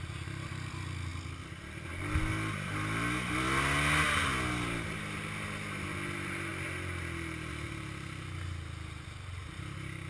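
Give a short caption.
ATV engines running while riding on a dirt track.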